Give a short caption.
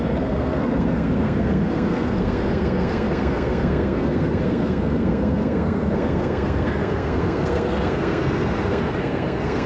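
Trams rolling through a street crossing close by, their steel wheels rumbling and clacking over the rail joints and switches, with a faint wheel squeal early on.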